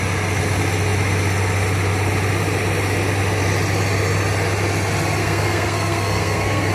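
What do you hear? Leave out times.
Shantui crawler bulldozer's diesel engine running steadily as the dozer pushes soil.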